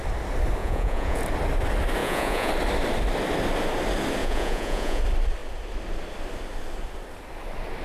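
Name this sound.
ocean surf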